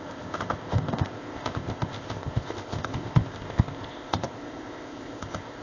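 Typing on a computer keyboard: a run of quick, uneven key clicks that thins out near the end.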